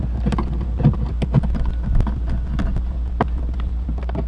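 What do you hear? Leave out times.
Old adhesive from a foam weather-stripping hatch gasket being scraped and peeled off the smooth epoxy-coated rim of a kayak hatch. The scrapes come as irregular scratches and clicks, with a few sharper ticks, as the old gasket is cleared so a new one can bond.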